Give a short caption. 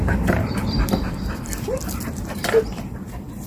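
Australian Shepherd whimpering.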